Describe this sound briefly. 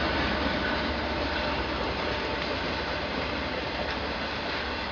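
Canadian Pacific diesel freight train approaching and passing at speed.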